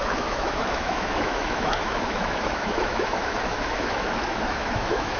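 Small trout creek flowing: a steady rush of running water, with a few faint scattered ticks of rain.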